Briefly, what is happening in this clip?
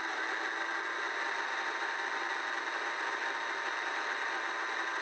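Small motor of a radio-controlled boat running steadily, a constant high whir over a hiss, heard from the camera on board.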